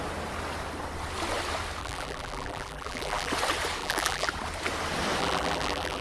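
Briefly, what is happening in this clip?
Small waves washing in over a pebble shore.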